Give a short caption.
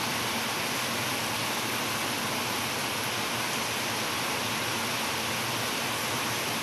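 Heavy monsoon-style rain pouring steadily onto brick paving, puddles and tiled roofs: a dense, even rush of rain that holds at the same strength throughout.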